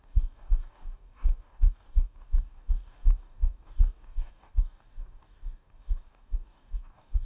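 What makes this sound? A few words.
footsteps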